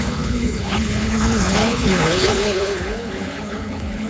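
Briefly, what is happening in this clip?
Motocross bike engines running on track, several engine notes rising and falling as the riders rev up and back off, over a steadier engine note.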